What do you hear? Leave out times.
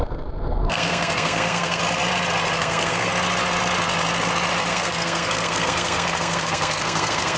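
Tractor engine running steadily, heard from inside the cab as a deep drone.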